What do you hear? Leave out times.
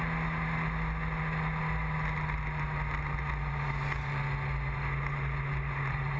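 A vehicle engine running steadily at cruising speed, heard from on board, with wind rushing over the microphone.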